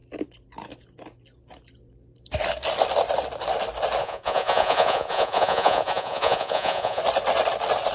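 Ice being chewed close to the microphone: a dense, continuous run of crunching that starts about two and a half seconds in, after a few faint clicks.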